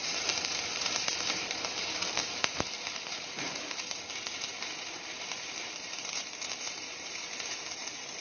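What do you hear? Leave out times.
Electric arc welding.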